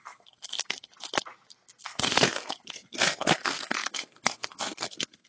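Foil wrapper of a Bowman Chrome football card pack crinkling and crackling as it is torn open and pulled off the cards, in a run of quick strokes from about half a second in, loudest in the middle, stopping near the end.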